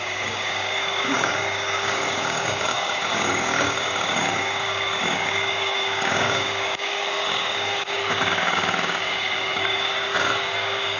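Electric hand mixer running steadily at one speed, its beaters whisking fluffy whipped eggs in a bowl while cooking oil is added a little at a time.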